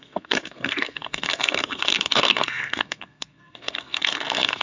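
Thin plastic packaging bag crinkling and rustling in irregular bursts as it is cut open and handled, with a few sharp clicks. It falls quiet briefly about three and a half seconds in.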